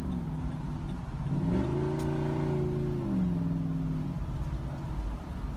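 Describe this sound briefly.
Ford 3-valve modular V8 engine and exhaust heard from inside the cabin while driving. The engine note holds steady for stretches and glides up and down several times as the revs change.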